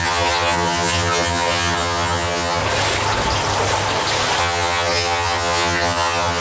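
Hands rubbing and smoothing wet clay on the neck of a large hand-built clay jar: a steady wet hiss dotted with small squelches and crackles.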